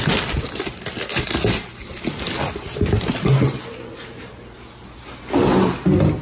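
Plastic bag crinkling and rustling as a moulded-case circuit breaker is pulled out of it, followed by a few knocks as the breaker is handled and set down, and a louder short rush of noise near the end.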